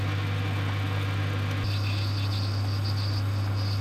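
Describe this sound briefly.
A metal lathe running steadily, spinning brass stock while a drill in the tailstock drill chuck bores into it: a steady motor hum that starts and stops abruptly.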